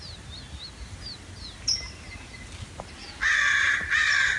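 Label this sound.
bird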